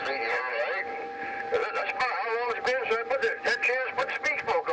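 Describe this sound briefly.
Distant voices coming in over a Uniden Grant LT radio on 27.085 MHz, thin and garbled, with crackling static clicks throughout.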